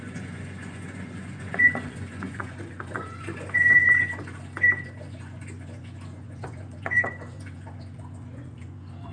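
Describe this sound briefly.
Zanussi top-loading washing machine's control panel beeping as its buttons are pressed: three short beeps and one longer beep, with button clicks, over a steady low hum.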